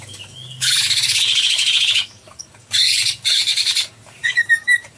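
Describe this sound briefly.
Caged blue-winged leafbird (cucak cungkok) singing.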